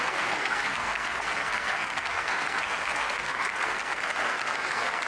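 Steady, sustained applause from a large audience clapping together.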